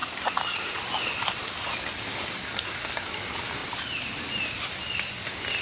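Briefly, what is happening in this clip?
Steady high-pitched drone of an insect chorus.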